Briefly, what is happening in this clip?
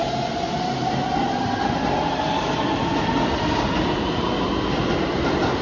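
Keihan 3000 series electric train pulling out of an underground station. Its motor whine climbs slowly in pitch as it gathers speed, over a steady rumble of wheels on rail.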